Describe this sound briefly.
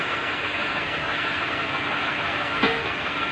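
Tractor engine running steadily.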